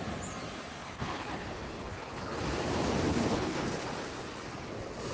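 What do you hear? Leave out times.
Small lake waves breaking and washing up on a sandy shore, in a steady wash of surf.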